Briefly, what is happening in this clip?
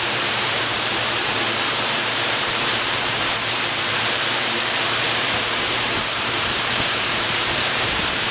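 Automatic car wash gantry spraying high-pressure water over a car, a loud steady hiss of spray and water drumming on the bodywork. A faint steady machine hum runs underneath.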